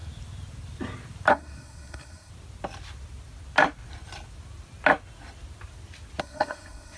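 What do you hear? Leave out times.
Meat cleaver chopping raw chicken into pieces on a thick wooden chopping block.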